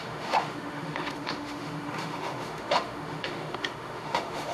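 Handling clicks and knocks from a handheld battery load tester and its clamp leads being picked up and moved about on a workbench, about half a dozen irregular taps, the sharpest about half a second in. A faint steady hum runs underneath.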